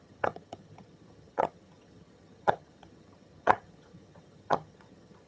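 Silicone pop-it fidget toy bubbles being pressed, six sharp pops about a second apart, with a few faint clicks between them.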